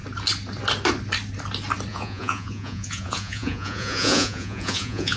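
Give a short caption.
A person eating: chewing and biting food, with irregular crunches and clicks, over a steady low hum.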